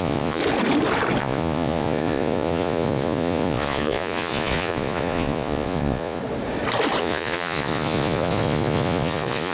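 A hooked American alligator thrashing at the surface near the bank, sending up bursts of splashing four times, each about a second long.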